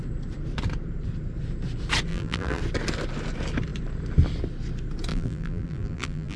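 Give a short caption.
Gorilla Tape being pulled off its roll and handled for patching an RV underbelly.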